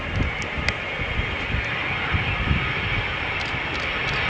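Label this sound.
aircraft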